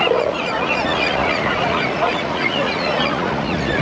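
A flock of gulls calling all at once: many short, overlapping cries with no let-up, over a steady background wash.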